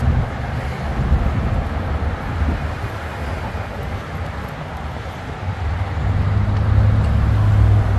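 City street traffic passing close by: a steady low rumble of engines and tyres that swells louder over the last few seconds as a vehicle draws near.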